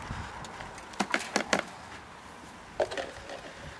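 A few sharp light knocks and clicks in quick succession a little over a second in, and one more about three seconds in: plastic gardening pot and container being handled over a wheelbarrow of compost.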